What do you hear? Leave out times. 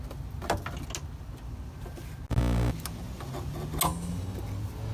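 Scattered clicks and light metal knocks of hands and tools working the hose clamps on an engine's upper coolant hose.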